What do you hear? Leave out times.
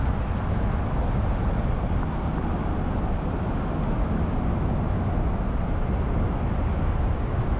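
Steady road noise of a car driving in city traffic: a low rumble of engine and tyres with a hiss of traffic, no distinct horns or knocks standing out.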